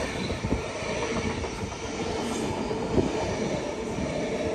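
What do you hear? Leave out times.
Double-deck V set electric train running through the station past the platform.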